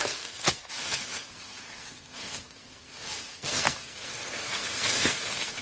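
Irregular rustling and crackling, with a few sharp knocks: one about half a second in and two more near three and a half and five seconds in.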